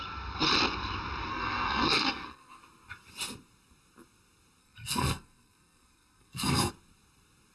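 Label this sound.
dog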